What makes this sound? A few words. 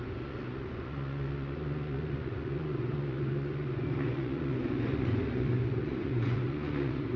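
background rumble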